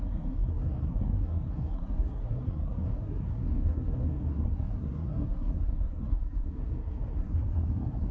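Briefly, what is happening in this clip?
Steady low rumble of a moving taxi, heard from inside the cabin: engine and tyre noise while driving along a city road, with a few faint clicks.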